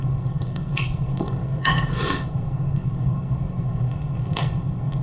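Crab leg shells snapped and cracked apart by hand: three sharp cracks, the loudest about one and a half seconds in and followed by a soft crunch, over a low steady hum.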